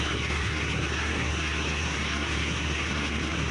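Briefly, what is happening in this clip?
Distant diesel tractor engine running steadily under load as it churns a flooded paddy field with a rear implement.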